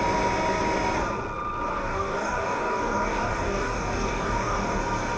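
A radio-controlled ship model's drive motors whining steadily, with several steady tones, over wind rumbling on the onboard microphone. The whine dips briefly about one and a half seconds in.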